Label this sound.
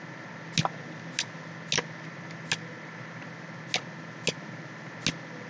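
computer mouse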